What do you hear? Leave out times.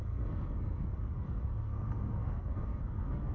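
Adventure motorcycle engine running steadily as the bike rides a rough dirt track, heard from the bike's own onboard camera.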